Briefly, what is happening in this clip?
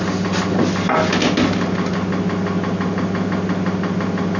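Steady low electrical hum.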